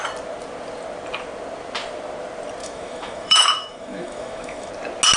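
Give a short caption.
Glass dishes clinking against a large glass mixing bowl as dry ingredients are tipped in.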